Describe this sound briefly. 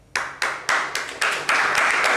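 Theatre audience breaking into applause.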